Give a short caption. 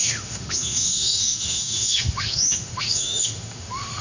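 Baby macaque crying.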